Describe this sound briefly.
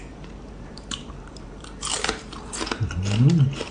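Close chewing and crisp crunching of raw food.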